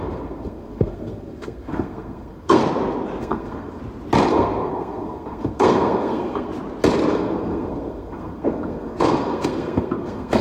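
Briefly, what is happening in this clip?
Tennis rally.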